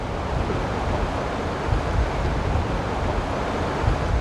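Steady rush of a rocky mountain river running through riffles, with wind buffeting the microphone in low, uneven gusts.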